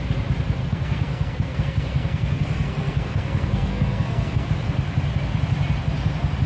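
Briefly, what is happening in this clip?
Street traffic: engines of passing jeepneys, motor tricycles and cars, over a steady low rumble.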